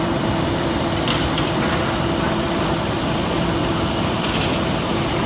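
Fire engine's diesel engine running at a steady speed to drive its pump, a constant mechanical hum, with a couple of faint brief clinks.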